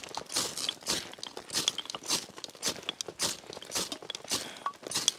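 Fire steel scraped in quick repeated strokes, about two a second, throwing sparks onto a wax-dipped cardboard firelighter that has not yet caught.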